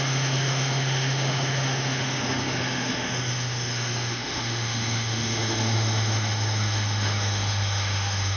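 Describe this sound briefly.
Silage round baler and packing machine running: a steady motor hum under a wide spread of mechanical noise.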